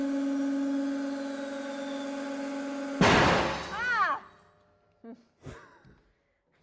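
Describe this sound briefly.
Hydraulic press pump humming steadily as it loads a Prince Rupert's drop between coins to about 50 tonnes.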